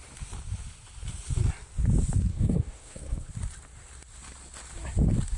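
Dry wheat stalks rustling as ripe wheat is cut and gathered by hand, with a steady high hiss and a few sharp clicks. Low thumps on the phone microphone come about one and a half to two and a half seconds in and again near the end.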